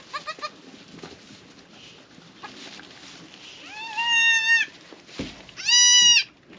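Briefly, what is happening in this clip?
Newborn goat kids bleating.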